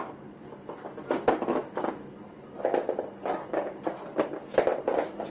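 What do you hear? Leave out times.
Beagle scrabbling and rolling with a hairbrush on a laminate floor.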